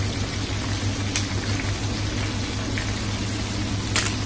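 Chicken wings frying in oil in a pan: a steady sizzle with a low hum underneath, a faint tick a little over a second in and a brief sharp crackle about four seconds in.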